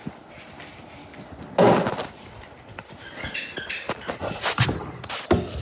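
Handling noise as a phone camera is set down on a wooden table and a doll is moved about: a loud knock about two seconds in, then scattered rustling with a sharp click near the end and a few light thuds.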